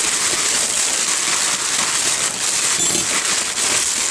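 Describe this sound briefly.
Plastic bag crinkling and rustling as it is handled and shaken, coating the fish in flour for frying.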